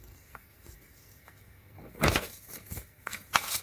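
A folded paper instruction sheet being handled and folded, giving a run of irregular rustles and crackles that start about halfway in.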